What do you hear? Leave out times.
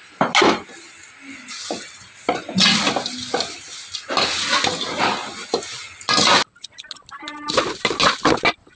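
Slotted steel spatula tossing and scraping dry chiwda around a large aluminium pan.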